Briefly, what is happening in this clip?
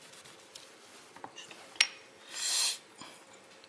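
Sandpaper and a tissue rubbing and scraping over a small cast metal-putty test piece on a workbench, with light clicks of the piece shifting.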